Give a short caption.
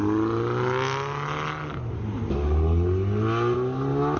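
Car engine pulling hard again and again.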